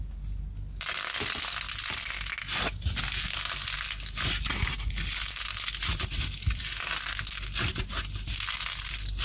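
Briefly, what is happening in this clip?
Soft clay being squeezed and pulled apart by hand, giving off a dense run of crackling and tearing.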